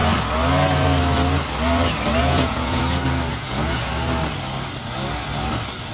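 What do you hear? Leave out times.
Brush cutter's small petrol engine running hard while mowing grass, its pitch rising and falling as the throttle is worked through each swing.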